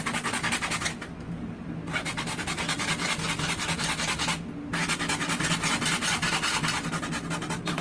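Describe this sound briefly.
A bare hacksaw blade, held in the hand, sawing back and forth through white PPR plastic water pipe in quick, steady strokes, with four brief pauses.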